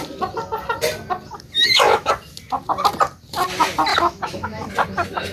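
Young Aseel chickens clucking, several birds calling over each other, with one louder call about one and a half seconds in and a run of quick clucks after it.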